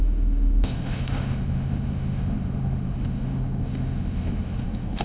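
Electric trolling motor of a bass boat humming steadily. Its pitch changes about half a second in, and there are two brief sharp clicks.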